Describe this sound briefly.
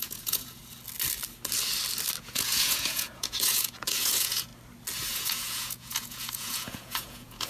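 Strands of a multi-strand seed bead lariat necklace rustling and clicking as hands spread them across a tabletop.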